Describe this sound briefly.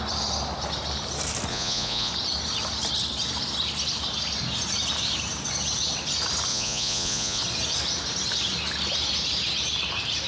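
Many small birds chirping and twittering continuously in a busy, overlapping chorus.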